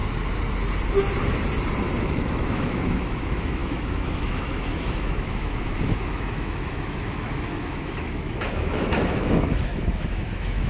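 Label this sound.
bus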